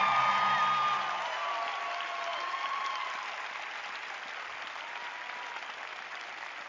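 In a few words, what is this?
crowd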